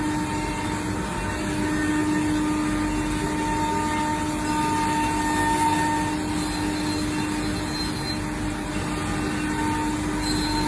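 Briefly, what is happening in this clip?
Selexx Pal CNC router running: a steady machine whine over a rushing noise.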